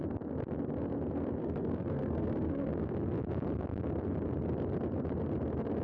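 Loud, steady wind noise buffeting the microphone of a camera riding along on a mountain bike, mixed with the low rumble of the ride.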